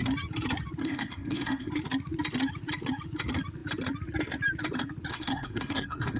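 Small single-cylinder hopper-cooled diesel engine driving a water pump, running at idle with a regular clatter a little more than twice a second.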